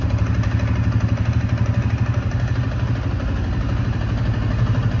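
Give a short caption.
A KTM EXC-F 450 enduro bike's single-cylinder four-stroke engine idling steadily through an Akrapovič exhaust.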